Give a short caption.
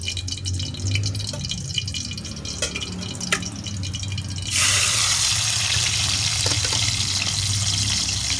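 Fish steaks sizzling as they fry in hot oil in a kadai.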